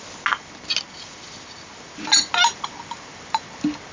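A few light clicks, then two sharp clinks with a brief ring a little past two seconds in, and small taps near the end: a plastic spoon being set against the rim of a glass jar.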